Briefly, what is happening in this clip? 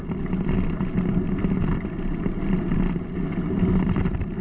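Steady low rumble of a mountain bike rolling along a dirt towpath, picked up by a GoPro on the moving bike: tyre noise and frame vibration mixed with wind on the microphone, with a few faint ticks from the bumps.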